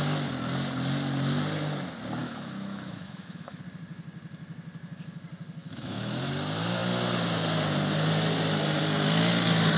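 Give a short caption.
Kawasaki Brute Force 750 ATV's V-twin engine revving up and falling back again and again as its tyres spin through deep mud. Loud stretches of spraying mud and water come with the harder throttle bursts, between quieter spells of lower revs.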